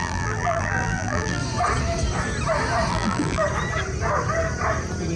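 Dogs barking and yipping over and over in short, separate calls.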